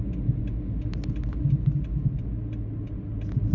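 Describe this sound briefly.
Car driving, heard from inside the cabin: a steady low engine and road rumble with frequent small knocks and rattles.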